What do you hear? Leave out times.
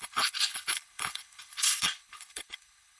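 A plastic card prying at the seam of an ultrabook's aluminium bottom cover: faint scraping and light clicks.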